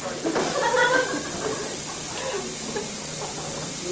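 A faint, distant voice speaking briefly, from about half a second to one and a half seconds in, followed by quieter murmur.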